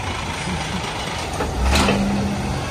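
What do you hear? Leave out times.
Side-loading garbage truck's diesel engine running as it draws up to the kerbside bins.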